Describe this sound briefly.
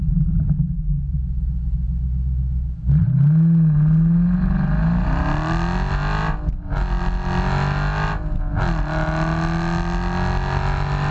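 Stock exhaust of a 2015 Dodge Challenger Scat Pack's 392 (6.4-litre) HEMI V8, heard close up with the car on the move.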